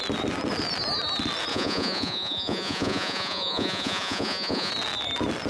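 Fireworks display: a dense, rapid run of bangs and crackles from bursting shells. Over it runs a high falling whistle that repeats about once a second.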